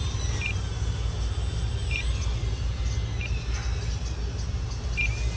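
Steady low wind rumble on the microphone, with four faint, short high chirps spread through it.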